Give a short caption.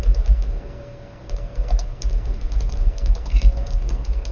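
Typing on a computer keyboard: runs of quick, light key clicks with short pauses, over a low steady hum.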